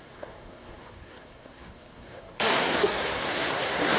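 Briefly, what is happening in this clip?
Sea surf washing over a rocky shore, with wind on the microphone.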